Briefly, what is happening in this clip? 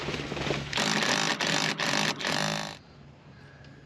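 A cordless impact wrench hammers bolts on a center-pivot irrigation tower's drive shaft coupling.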